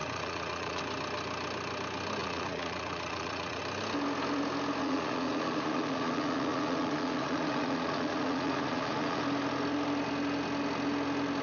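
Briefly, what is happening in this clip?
John Deere 650K crawler dozer's diesel engine running steadily.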